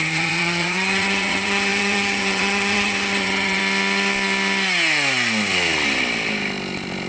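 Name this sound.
brush cutter engine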